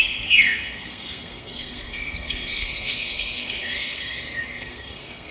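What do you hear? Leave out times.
Songbirds chirping in runs of short, arching whistled notes.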